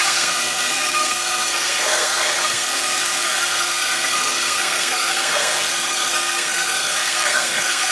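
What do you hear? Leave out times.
Wet blasting cabinet at work: the blast gun spraying a slurry of fine glass bead and aluminum oxide onto a machined 6061 aluminum part, a steady hiss with a faint hum beneath.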